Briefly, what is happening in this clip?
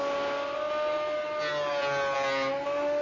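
JET JPT-8B planer-thicknesser running with a steady high whine from its motor and two-knife cutter block.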